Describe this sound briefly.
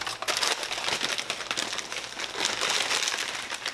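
Plastic bags of frozen food crinkling and rustling as they are rummaged out of a freezer and handled, a dense, continuous crackle.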